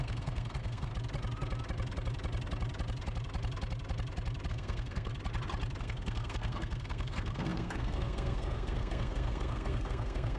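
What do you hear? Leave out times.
UTB U445 tractor's four-cylinder diesel engine idling with a steady low, even beat.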